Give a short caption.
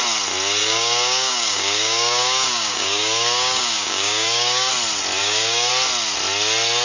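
Old Stihl two-stroke chainsaw ripping lengthwise through a palm log at high revs.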